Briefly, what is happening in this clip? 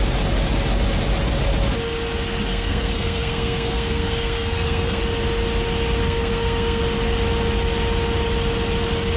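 Steady, loud farm machinery running as a grain auger unloads shelled corn, a dense rushing noise with a steady whine.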